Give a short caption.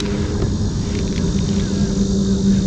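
Insects buzzing steadily.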